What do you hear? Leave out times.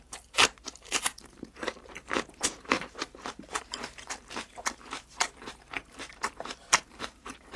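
Close-miked chewing of sauce-glazed grilled freshwater eel and a raw green chili pepper: a steady run of wet mouth clicks and crunches.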